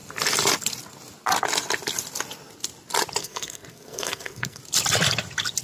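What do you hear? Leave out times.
Hands squelching and tearing through wet, sticky paddy mud in irregular bursts with short gaps between them, as an eel burrow is dug open by hand.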